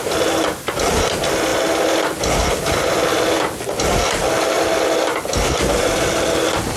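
Rotary telephone dial being turned and whirring back, one digit after another: several short runs of whirring with small clicks, separated by brief pauses.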